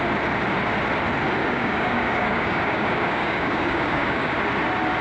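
Limited Express Hokuto diesel train (KiHa 261 series) standing at the platform with its engines idling: a steady, dense rumble and hiss.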